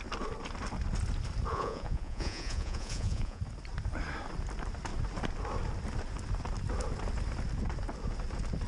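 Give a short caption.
Orbea Rallon full-suspension mountain bike descending a rough, stony trail: a constant clatter of tyres crunching over loose stones and roots, with sharp knocks and rattles from the frame and chain. Heavy wind rumble on a helmet-mounted camera's microphone runs underneath.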